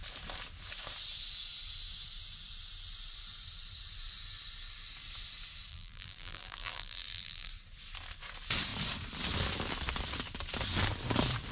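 Camping gear being packed inside a tent: a steady hiss for about five seconds, with a shorter one after it, then irregular nylon rustling and handling noises with soft knocks from about three-quarters of the way in.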